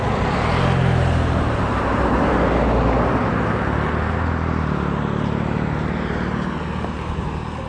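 Road traffic: a vehicle passing close by on the highway, its engine and tyre noise rising over the first second, holding strong for a couple of seconds, then fading slowly.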